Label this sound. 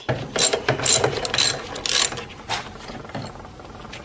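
ratchet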